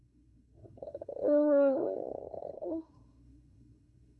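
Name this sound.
child voice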